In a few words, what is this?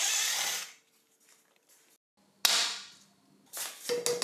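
power drill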